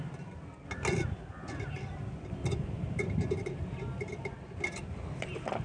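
Scattered sharp metallic clicks and clinks of pliers gripping and twisting steel wire around the neck of a terracotta pot, the loudest about a second in and a few more near the end.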